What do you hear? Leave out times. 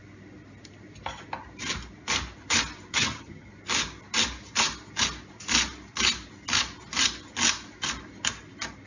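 Chef's knife dicing a fennel bulb on a wooden cutting board.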